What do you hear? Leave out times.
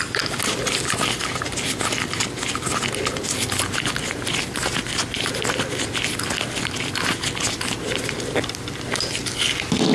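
Handling noise of a steel revolver cylinder in nitrile-gloved hands: irregular small metallic clicks and scrapes as a tool works against it, with glove rubbing.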